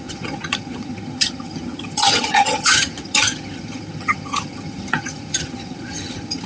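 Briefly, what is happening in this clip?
A person slurping and chewing fried instant noodles close to the microphone, in irregular short bursts with quieter stretches between.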